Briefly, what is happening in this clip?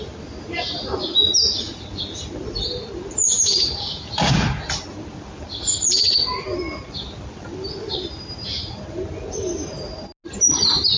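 Small birds chirping.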